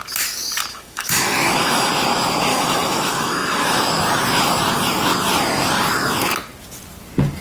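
Handheld butane torch: two sharp clicks of the igniter, then a steady hiss of flame for about five seconds that cuts off abruptly, as the torch is passed over wet acrylic pour paint to pop air bubbles. One more knock near the end.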